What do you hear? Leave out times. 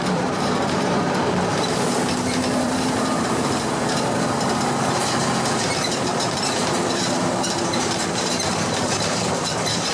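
Heuliez GX 417 articulated bus heard from a passenger seat inside while riding: the engine runs and changes pitch with the gears over steady road rumble.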